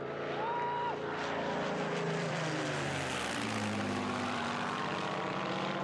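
Supermarine Spitfire's V12 piston engine running as the fighter flies low overhead, growing louder about half a second in, with its pitch dropping as it passes over.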